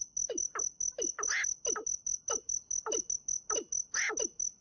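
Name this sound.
cricket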